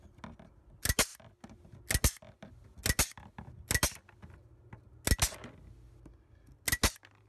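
Pneumatic wire cutters with Channellock plier jaws snipping through 11-gauge steel wire mesh, one wire after another: about seven sharp snaps, each a quick double click, roughly one a second.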